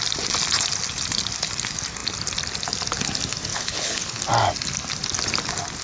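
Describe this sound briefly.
Bacon sizzling and popping in a frying pan over campfire coals: a steady crackling hiss with many small spits of fat.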